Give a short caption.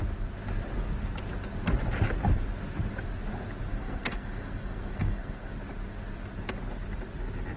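Parts of a car's climate control unit being handled and fitted by hand.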